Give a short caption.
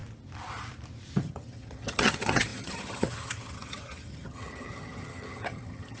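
Foil trading-card packs and cellophane wrap crinkling and rustling as they are handled, with scattered light taps and a few denser bursts of crinkling.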